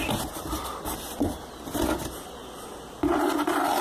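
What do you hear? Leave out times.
A cat moving about inside a cardboard box: scattered knocks and bumps against the cardboard.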